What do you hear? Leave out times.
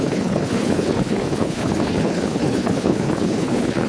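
Steady rush of wind on the microphone mixed with the SS Badger's hull wave foaming and churning as the ferry runs under way. The sound stays even, with no distinct knocks or tones.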